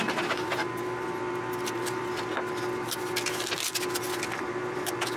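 Paper stencils being peeled off cut wooden bandsaw-box parts: irregular crackling and sharp ticks, over a faint steady hum.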